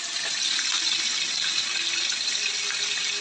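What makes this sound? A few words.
frying meat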